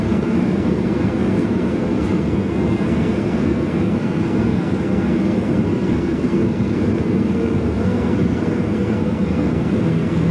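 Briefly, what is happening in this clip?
Cabin noise of a Boeing 737-800 taxiing: the steady drone of its CFM56 jet engines at taxi power.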